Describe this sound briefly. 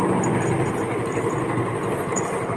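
A steady mechanical hum runs in the background, with a few faint clicks.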